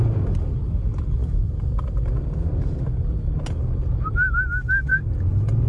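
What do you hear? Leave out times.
Low rumble of a Kia Stinger's engine and tyres on snow, heard from inside the cabin as the car slides sideways. The engine note swells briefly a few times.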